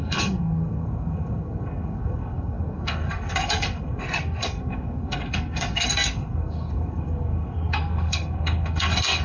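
Small metal T-nuts and an extruded aluminium rail clicking and clinking together as they are handled and fitted, a scattered string of light taps with one sharper clink near the end.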